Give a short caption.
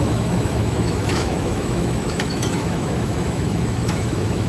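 Napkin packing machine running on a factory floor: a steady mechanical hum and whir, with a few light clicks scattered through it.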